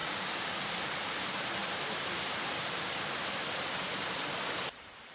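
Small waterfall running under and beside a curtain of ice, a steady rushing hiss of falling water that cuts off suddenly about four and a half seconds in, leaving only a faint hiss.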